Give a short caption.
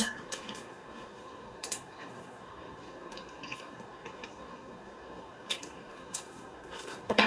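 Chopsticks clicking and scraping against bowls and plates as noodles are picked up. There are scattered light clicks.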